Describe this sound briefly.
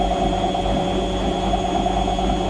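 Whirlpool FL 5065 front-loading washing machine running its 600 rpm spin with an unbalanced load: a steady motor whine with several held tones over a low rumble.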